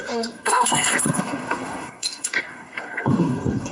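A metal spoon scooping sugar and clinking against the containers, with two sharp clinks a little after two seconds in. Near the end, milk tea starts pouring from a pitcher into a mug.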